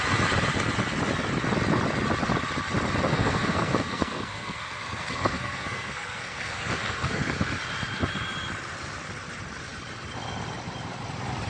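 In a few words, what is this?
brush-cutter engine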